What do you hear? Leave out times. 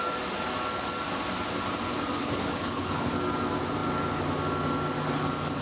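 Combine harvester engine running steadily while its unloading auger pours grain into a trailer, a steady hiss over the engine's hum.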